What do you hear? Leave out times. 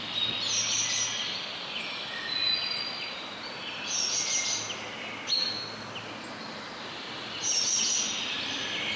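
Wild songbirds singing in woodland.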